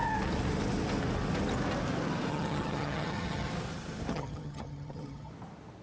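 A short beep at the start, then a pickup truck's engine fading as it drives off. A single car-door click about four seconds in, as a car door is opened.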